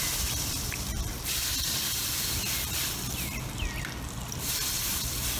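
Oil hissing and sizzling in short bursts as it is brushed onto a hot griddle.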